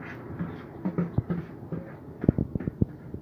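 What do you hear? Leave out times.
A metal spoon scraping and tapping irregularly against a plastic mixing bowl as macaroni salad is scooped out.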